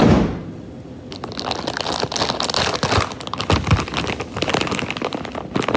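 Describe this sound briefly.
Kitchen handling noises: a few sharp knocks.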